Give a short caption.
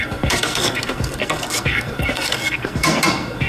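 A spoon stirring a thick, wet mix of beans, corn and diced tomatoes in a stainless steel stockpot, scraping and clacking against the pot's sides and bottom, with a few sharp knocks.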